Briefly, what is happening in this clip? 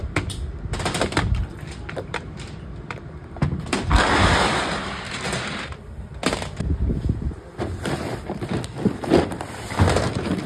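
Factory machinery clattering: rapid, irregular clicks and knocks of hard parts.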